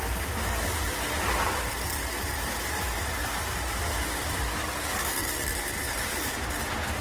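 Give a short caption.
Motorcycle riding round the wooden wall of a wall-of-death drum.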